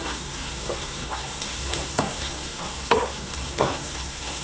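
Chopped onions, green chillies, garlic and curry leaves sizzling in oil in a nonstick kadai while a wooden spatula stirs them, scraping and tapping the pan about twice a second. The sizzle cuts off suddenly just before the end.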